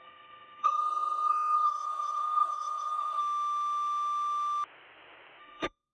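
Fire-dispatch two-tone paging alert over a scanner radio: a steady tone for about a second, then a slightly lower tone held for about three seconds. Radio static hisses before and after, and a squelch click cuts it off just before the end.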